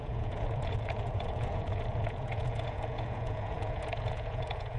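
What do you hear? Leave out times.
Mountain bike ridden fast over a dirt woodland trail, heard from a camera mounted on the bike or rider: a steady rush of wind on the microphone and tyre rumble, with frequent small rattles and clicks as the bike goes over bumps.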